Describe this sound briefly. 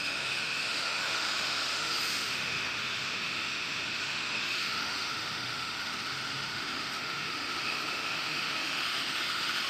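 Many motorcycle engines running together as a column of bikes rides past, a dense steady engine din with revving.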